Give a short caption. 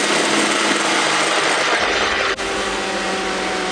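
Nutri Ninja personal blender's motor running at full speed, blending a thick green smoothie.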